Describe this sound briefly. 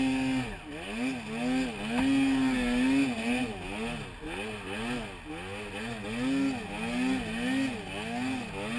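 Arctic Cat M8 snowmobile's 800 cc two-stroke engine working hard through deep powder.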